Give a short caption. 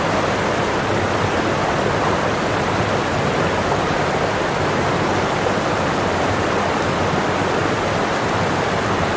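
Waterfall pouring into a pool: a steady, even rush of falling water that does not change.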